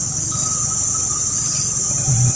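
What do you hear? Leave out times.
A steady, high-pitched chorus of insects, with short bursts of rapid chirping now and then.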